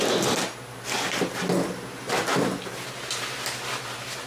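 Handling noises as a hand mirror is fetched and picked up: a short rustle, then two knocks about a second apart.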